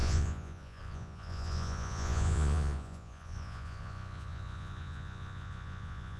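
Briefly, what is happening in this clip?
Land Rover Discovery Td5's five-cylinder turbodiesel idling and being revved in bursts.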